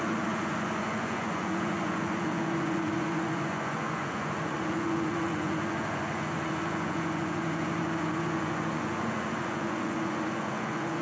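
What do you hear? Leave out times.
Freshly overhauled Cummins diesel engine running at a steady speed: a continuous drone with a steady hum.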